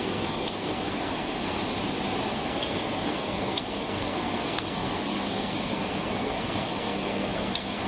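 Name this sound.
metal knocking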